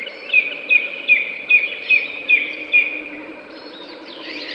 quarantine evening walk in the wood. birds, distant dogs...
8 April 2020, 19:30